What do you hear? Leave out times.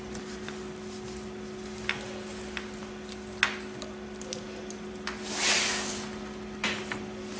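Handling noise from wiring capacitors and twisting wire strands by hand on a table: scattered small clicks and short rustling swishes, over a steady low hum.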